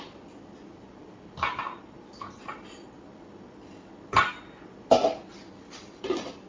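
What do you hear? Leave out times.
Dishes and cutlery clinking and clattering as they are handled.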